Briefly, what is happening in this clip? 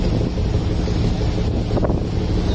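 Wind buffeting the microphone over the steady low hum of a fishing vessel's engine and the rush of sea water along the hull.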